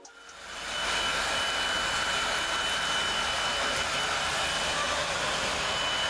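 Hand-held hair dryer blowing, coming up to full power about half a second in and then running steadily: an even rush of air with a thin high whine.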